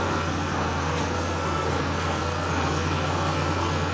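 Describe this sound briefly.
Farm tractor's diesel engine running steadily, heard from the driver's seat inside the cab while it pulls a disc harrow through the field.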